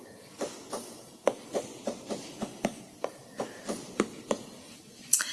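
Stylus tip tapping and stroking on an iPad's glass screen: a run of light, irregular taps, about two or three a second.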